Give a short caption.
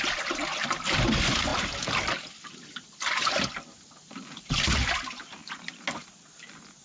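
Water splashing and trickling as bass are handled in and out of a bass boat's livewell, with a few sharp knocks and thumps.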